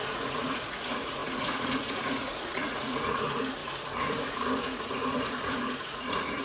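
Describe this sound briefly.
Brown water that driftwood was boiled in, poured from a large enamel pot into a stainless steel sink.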